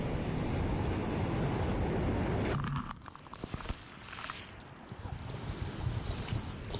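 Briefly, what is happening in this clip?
Ocean waves breaking on rocks, with seawater rushing and foaming around them close by, and wind buffeting the microphone.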